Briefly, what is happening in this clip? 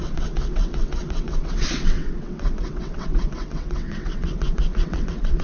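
Faber-Castell Polychromos coloured pencil scratching over paper in short shading strokes, faint, with a few louder strokes.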